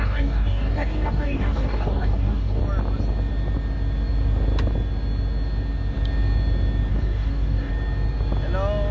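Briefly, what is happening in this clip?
Helicopter heard from inside the cabin: a loud, steady low drone from the engine and rotor, with a few steady whining tones running through it.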